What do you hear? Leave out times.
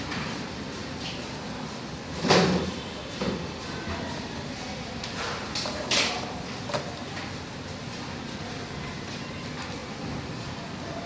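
Plastic push-button switches and wire being handled on a wooden workbench: a handful of sharp knocks and clicks.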